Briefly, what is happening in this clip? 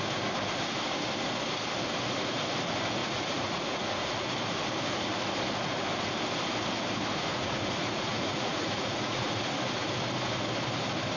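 Steady rushing noise of tropical-storm wind and a rough, whitecapped sea, unbroken and even, with no distinct engine or other events standing out.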